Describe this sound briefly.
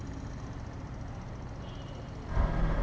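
Motorcycle engine running and road noise while riding, picked up by a helmet-mounted action camera's microphone.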